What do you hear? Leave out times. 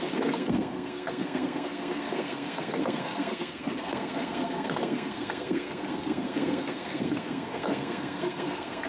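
Battery-powered mobility scooter riding along, its electric motor giving a steady hum, with frequent knocks and rattles as it rolls over bumps.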